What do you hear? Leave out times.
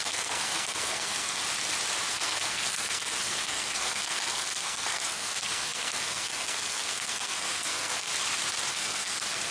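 Steady rain: an even hiss dotted with many small ticks of falling drops.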